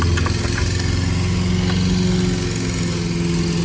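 Steady low mechanical hum from an unseen running machine, with a few light clicks in the first couple of seconds as engine parts are handled.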